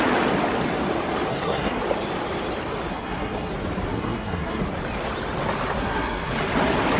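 Sea waves washing against shoreline rocks: a steady rushing noise that swells about half a second in and again near the end.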